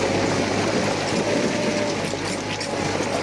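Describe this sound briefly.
Bulldozer at work: its diesel engine runs steadily under a dense, rapid metallic clatter from the steel tracks.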